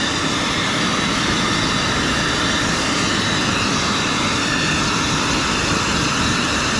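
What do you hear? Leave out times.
A dog grooming blower dryer running continuously at a steady speed, a loud rushing of air with a steady high whine from its motor.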